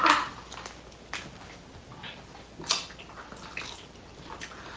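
Close-miked eating: chewing and wet mouth smacks as fast food is eaten. There are a handful of short, sharp smacks, the loudest about three seconds in.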